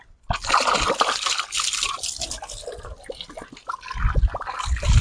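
Water running from a hose and splashing over a whole raw chicken held in the hands as it is rinsed, an uneven trickling and splattering that starts about half a second in. A low rumble comes in near the end.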